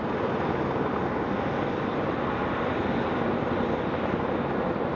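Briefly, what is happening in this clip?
Several AH-64 Apache attack helicopters running and lifting off, their turbines and rotors making a steady rushing drone.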